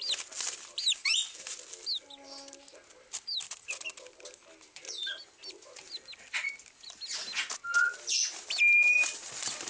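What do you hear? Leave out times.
A small group of chickens making many short high cheeps and soft low clucks, with scratching and rustling in their feed as they dust-bathe.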